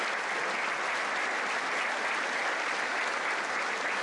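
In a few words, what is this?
applause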